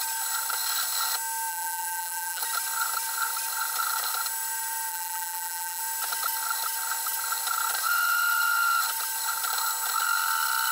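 Creality 3D printer running a print at five times speed: its motors give high whining tones that shift and change every second or two as the print head and bed move.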